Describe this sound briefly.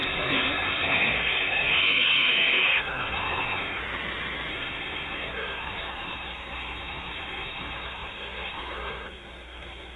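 Barn owl owlets hissing in the nest cavity.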